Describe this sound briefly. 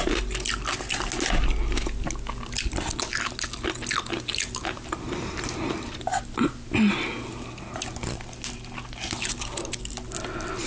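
Close-miked chewing with many irregular, crisp crunches: a person eating pickled sushi ginger and sushi.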